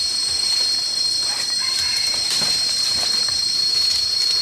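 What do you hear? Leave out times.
A steady, high-pitched insect chorus, several held tones at once.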